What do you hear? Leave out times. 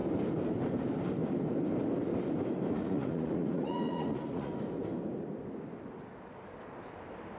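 Steam locomotive working a train with a fast beat of exhaust chuffs and rail noise. It grows loudest as it passes close by.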